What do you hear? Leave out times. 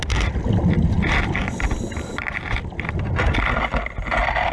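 Muffled underwater noise through a GoPro's waterproof housing: water rushing over the housing in irregular surges, with scattered knocks and scrapes.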